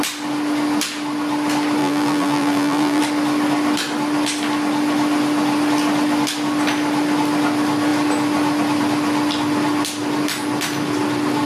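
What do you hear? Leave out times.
Hand hammer blows on a red-hot axe head against a steel anvil, scattered strikes with a ringing metallic edge, over the steady hum of the forge's electric blower motor.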